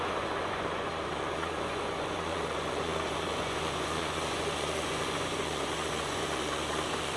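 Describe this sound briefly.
Heavy diesel earthmoving machine's engine running at a steady, low note, with a dense mechanical clatter over it.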